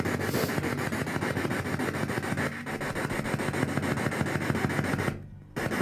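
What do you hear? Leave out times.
Radio static from a handheld spirit box sweeping through stations: a steady hiss chopped rapidly and evenly.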